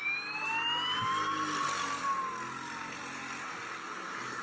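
Police siren wailing: one slow rise in pitch for about two seconds, then a slow fall, over a steady hiss of background noise.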